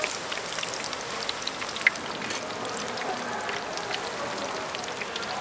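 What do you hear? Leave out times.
Battered Korean fried food (twigim) deep-frying in hot oil, a steady sizzle made of many small crackling pops.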